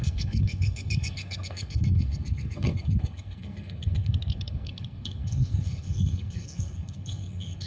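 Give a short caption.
Birds chirping and trilling continuously in the background, with scattered low knocks and rustling and a few sharp clicks.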